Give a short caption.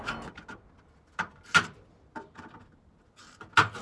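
Galvanised steel drywall framing profiles (F47 channels) being handled and fitted by hand.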